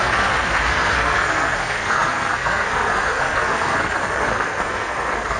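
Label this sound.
wind noise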